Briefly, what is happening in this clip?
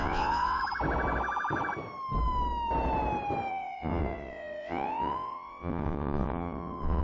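A siren wailing slowly up and down, over a run of repeated heavy thumps.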